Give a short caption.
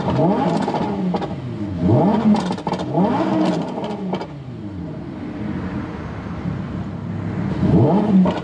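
Lamborghini Huracán LP610-4's 5.2-litre V10 revved in neutral in Strada (street) mode, heard from inside the cabin. The revs are blipped again and again, each burst rising and falling, often two in quick succession, with the engine dropping back to idle between.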